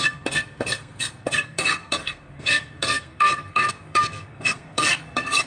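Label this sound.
ladle and pan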